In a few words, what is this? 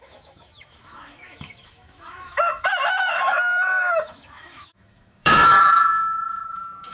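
rooster, bell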